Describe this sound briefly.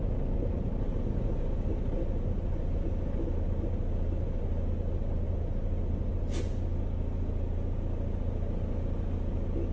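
Semi truck's diesel engine running as the rig creeps slowly, a steady low rumble.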